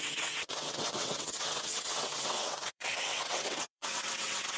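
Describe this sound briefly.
High-pressure washer jetting water against the underwater hull of a hauled-out sailboat: a loud, steady hiss over the low hum of the washer's pump.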